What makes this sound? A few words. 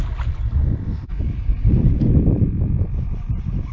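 wind, bird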